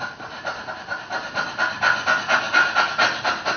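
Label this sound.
breathing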